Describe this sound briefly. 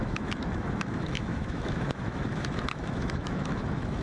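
Bass boat's outboard motor running at speed, with wind rushing over the microphone and frequent short knocks throughout.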